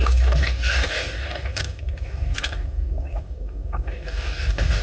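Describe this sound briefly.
Close-miked eating sounds: a person chewing, with small mouth clicks and a couple of longer breathy stretches.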